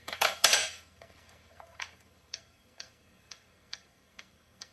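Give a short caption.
Hand ratchet clicking in short runs as bolts on a motorcycle's front fork are turned, with metal tool clinks in between.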